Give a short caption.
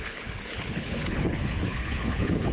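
Wind buffeting the microphone while riding an electric mountain bike on a dirt trail, over a steady rumble of tyres and bike on the ground.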